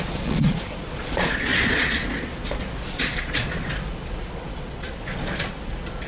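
A short low thump about half a second in, then a sharper click and scattered light clicks, clinks and rustling as a person moves over to a workbench and handles things on it, dying down near the end.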